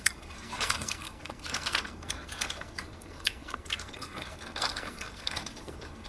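Mouth sounds of several people eating soft ice cream: scattered short lip smacks, sucks and small clicks, several a second.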